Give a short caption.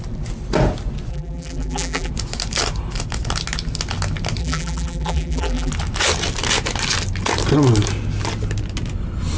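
Trading-card pack wrappers from a 2018-19 Panini Court Kings basketball case crinkling and tearing as packs are opened by hand.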